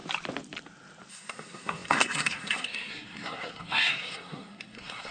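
Light splashing and dripping water with scattered knocks and clicks as a fish is landed into an aluminum solo canoe, with a couple of louder splashes about two and four seconds in.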